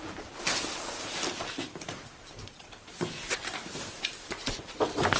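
Scattered rustles and light knocks of papers being handled at a table, busiest near the end.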